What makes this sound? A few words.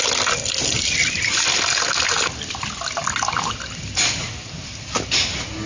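running water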